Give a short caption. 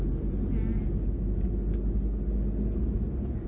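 Car driving along a road, heard from inside the cabin: a steady low rumble of engine and tyre noise.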